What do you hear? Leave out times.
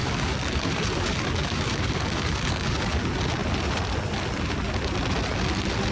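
Unlimited Class Ultra4 race car driving at high speed over desert dirt, heard from inside the cockpit: a dense, steady rush of wind and tyre noise with many small clicks and rattles through it.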